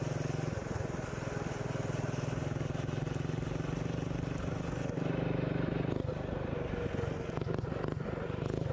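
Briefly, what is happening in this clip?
Performance mini bike's small engine running hard under way, its pitch rising and falling repeatedly as the throttle is opened and closed.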